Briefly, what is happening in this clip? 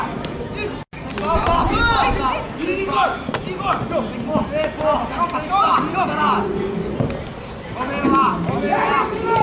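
Several men's voices calling out across a football pitch during play, unclear and overlapping.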